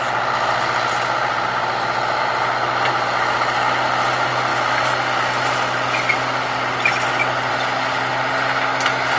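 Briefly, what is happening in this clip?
John Deere tractor's diesel engine running steadily under load while pulling a tillage implement through a dry field, with scattered short clanks.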